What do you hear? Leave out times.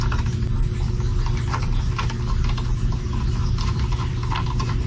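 Irregular small clicks and ticks of a screwdriver turning a small screw into a sheet-metal meter case as the screw is fitted, over a steady low hum.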